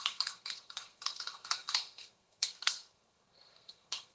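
Spoon clicking and scraping against a small bowl while stirring a thick cream cheese and lemon juice mixture, in quick strokes at about four a second. The stirring stops about three seconds in, leaving a couple of single knocks.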